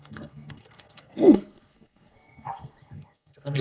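Computer keyboard typing and clicking over a low steady hum, then one short, loud call about one and a half seconds in.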